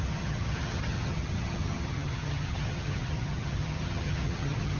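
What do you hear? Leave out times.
Twin inboard engines of a motor cruiser running steadily at about 2,000 rpm, a constant low drone, under a steady rush of wind and water against the hull.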